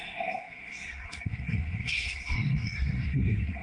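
Insects chirring steadily in garden vegetation, with a low irregular rumble building from about halfway through.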